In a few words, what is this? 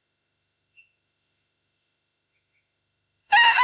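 junglefowl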